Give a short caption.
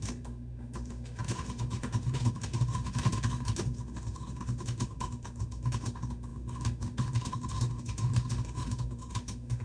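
Continuous fast typing on a computer keyboard, key clicks in quick runs broken by short pauses, over a steady low hum.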